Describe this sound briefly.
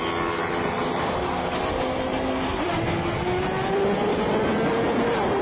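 Sport bike engine at high revs, heard on board over wind rush.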